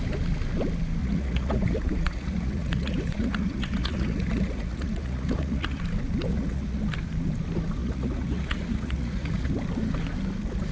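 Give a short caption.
Steady low rumble of wind and open water, with a steady low hum under it and scattered small clicks and knocks.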